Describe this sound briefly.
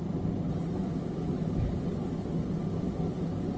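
A steady low rumbling hum in the background.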